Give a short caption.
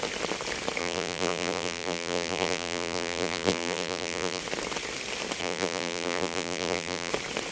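Steady rain falling on a surface, with many separate drop hits and an occasional louder single drop.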